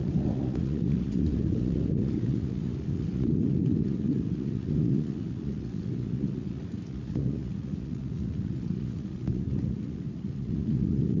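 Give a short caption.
Thunder rumbling on and on, swelling and fading several times, over steady rain.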